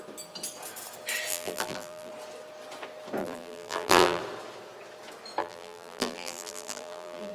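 Dishes and cutlery clinking and clattering in irregular knocks, with one louder clatter about three and a half seconds in, over a faint steady hum.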